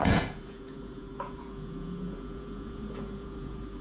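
A single sharp knock about a quarter second in, as the green lid is pressed onto a plastic juice jug. After it, quiet room tone with a steady hum and a few faint clicks.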